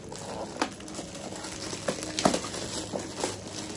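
Shiny gift wrapping crinkling and rustling as a present is unwrapped by hand, with scattered short sharp crackles.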